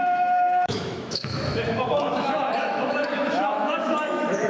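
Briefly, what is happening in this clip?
Indoor basketball game in a gym hall: a basketball bouncing on the hardwood and players' voices carrying in the room.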